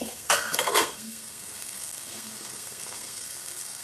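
Stainless-steel kitchen vessels clattering against each other as one is taken from a shelf, a few sharp knocks in the first second. After that comes a steady, low sizzle of frying.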